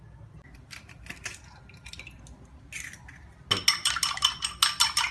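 Eggs being beaten in a ceramic bowl: a fast, rapid clatter of a utensil striking the bowl, several strokes a second, starting about two-thirds of the way in. Before it, a few scattered light clicks.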